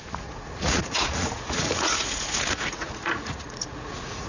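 Small metal sewing-machine parts, the bobbin case and bobbin, being handled at the needle plate: irregular small clicks and light jangling metal rattles.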